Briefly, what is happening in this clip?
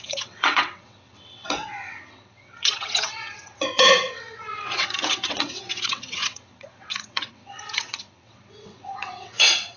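Water poured into coconut-and-chilli curry paste in a clay pot, and the thinned gravy stirred with a steel ladle: stretches of splashing pouring, wet stirring, and several sharp knocks of the ladle against the pot.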